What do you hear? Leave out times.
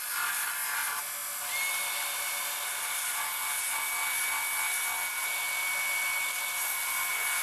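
Belt grinder running a fresh low-grit belt, with a pattern-welded steel blade held against it and ground in a steady hiss.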